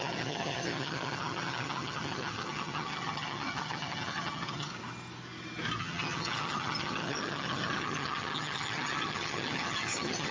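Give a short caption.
Heavy diesel earthmoving machinery running steadily.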